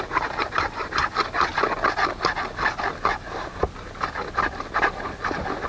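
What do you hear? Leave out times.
A hand-held blade scraping bark and wood off a pole in quick, repeated strokes.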